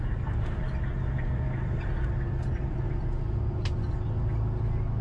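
Engine drone and road noise of a moving vehicle heard from inside the cabin, a steady low hum, with a single sharp rattle or click about four seconds in.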